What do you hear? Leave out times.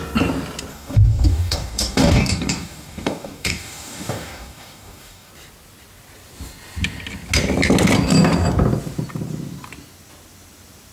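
Hand-held staple gun firing staples through the headliner fabric into the tack strip.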